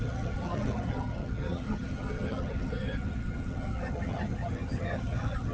Glenshire, York, UK - Motorcycle Wheelie World Championship 2018 ...
Motorcycle Wheelie World Championship 2018 ... Elvington ... pit lane prior to the riders briefing ... lavalier mics clipped to baseball cap ...
18 August 2018